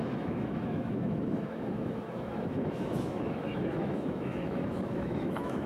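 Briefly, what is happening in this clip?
Distant stock outboard racing engines of hydroplanes running out on the lake, a steady drone mixed with wind on the microphone.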